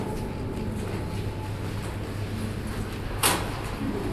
walking from outside West entrance across the station, lingering a bit in the empty hall, walking out front entrance…